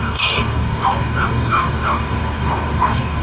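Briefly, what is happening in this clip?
Metal tongs clinking against a metal cooking pot.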